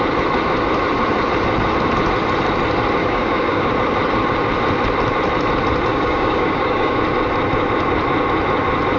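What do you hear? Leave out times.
Steady whir of a G-scale Bachmann Thomas the Tank Engine model locomotive's electric motor and gears, with wheel noise on the track, heard up close from a camera riding on top of the engine.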